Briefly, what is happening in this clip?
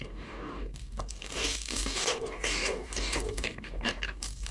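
Close-miked crunching and chewing of crispy fried chicken and a breaded cheese stick: crackly bites come in several loud bunches, with quieter chewing between.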